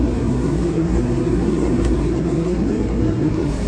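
A steady machine hum: one held tone over a low rumble, unchanging throughout.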